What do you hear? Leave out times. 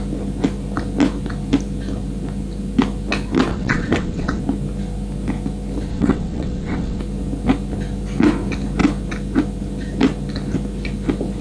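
A close-miked bite into a block of white Astana 2 edible clay.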